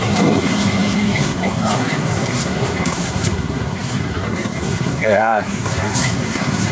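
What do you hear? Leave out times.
People's voices over a steady, loud background noise.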